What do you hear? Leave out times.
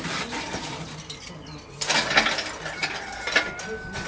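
Rustling and rummaging in a sack beside a kettle barbecue, in irregular bursts.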